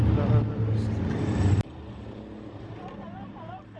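A steady low rumble of outdoor ambience with a faint voice in it, cut off suddenly about two seconds in. After the cut comes much quieter indoor shop ambience with faint distant voices.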